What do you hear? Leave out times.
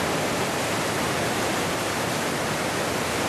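Whitewater of the Lava Falls rapid on the Colorado River rushing steadily.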